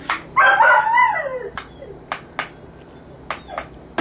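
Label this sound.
voice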